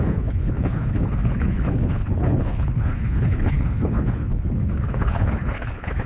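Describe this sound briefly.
Wind noise on a helmet camera's microphone as a mountain bike descends a loose dirt and rock trail at speed, with the tyres rolling over stones and frequent clicks and knocks from the bike over bumps.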